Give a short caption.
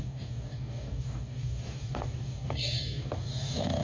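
English bulldog snoring in its sleep.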